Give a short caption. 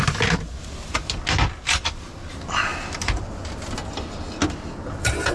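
Kitchen handling sounds in a camper van: a run of clicks, knocks and clinks as cupboard doors are opened and a metal coffee pot is handled on the gas hob.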